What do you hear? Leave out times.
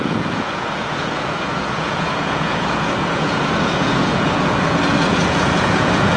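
GE C36-7i diesel-electric locomotive approaching at the head of a freight train, its V16 diesel engine running and growing steadily louder as it nears.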